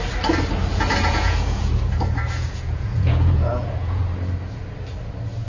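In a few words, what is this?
vehicle engine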